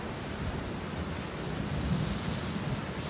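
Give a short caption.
Heavy rain falling steadily, with thunder rumbling several times.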